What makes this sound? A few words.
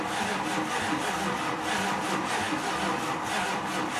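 engine starter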